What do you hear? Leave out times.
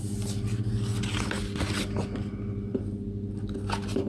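Scissors snipping through paper, with paper rustling as the sheet is handled: scattered short snips and brief rustles over a faint steady low hum.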